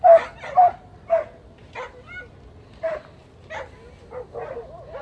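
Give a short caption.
Zagar hunting hound baying at a wild boar.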